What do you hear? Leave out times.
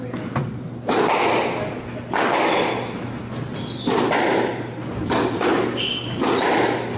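A squash rally.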